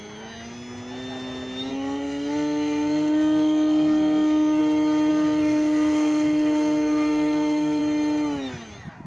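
Model airplane's motor and propeller running up while the plane is held by hand: the whine climbs in pitch over a couple of seconds, holds steady and loud for about six seconds, then drops away and stops about eight and a half seconds in.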